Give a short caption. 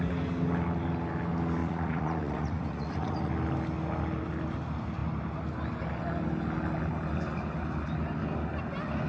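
Engine of a river cruise boat running steadily as the boat passes at low speed.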